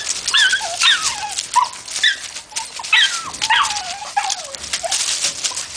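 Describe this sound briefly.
Lagotto truffle dog whining in short, falling whimpers while it scratches and digs through dry leaf litter.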